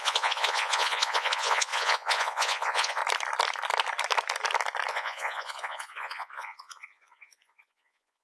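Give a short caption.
Small audience applauding.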